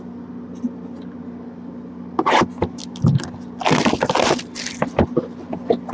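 Clear plastic shrink wrap torn and crinkled off a sealed trading-card box, in short bursts about two seconds in and loudest around three and a half seconds in, followed by scattered clicks and rustles.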